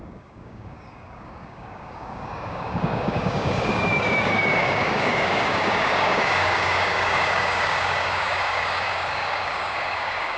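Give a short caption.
Two-car diesel multiple unit passing and running away.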